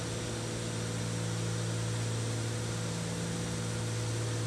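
Cessna 310's twin piston engines and propellers droning steadily in flight, heard inside the cockpit: an even low hum with a light hiss over it.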